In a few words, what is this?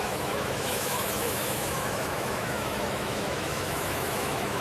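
crowd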